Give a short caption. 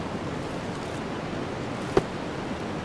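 Steady hiss of a winter wind ambience.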